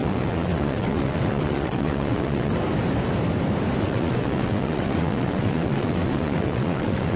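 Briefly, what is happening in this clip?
Waterfall: a steady, unbroken rush of falling water, fullest in the low and middle range, with no separate splashes or changes.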